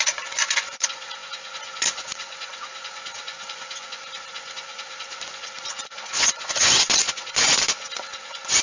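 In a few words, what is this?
hacksaw, drill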